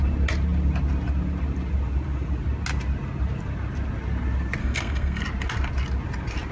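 Small sharp clicks and taps of a screwdriver and screws against a laptop's plastic bottom cover, scattered irregularly, over a steady low background hum.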